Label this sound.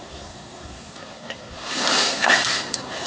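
bird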